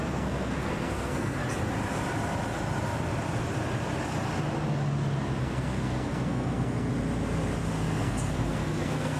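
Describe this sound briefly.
Buses and cars passing on the road, their engines running continuously.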